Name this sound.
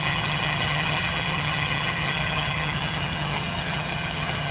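garbage truck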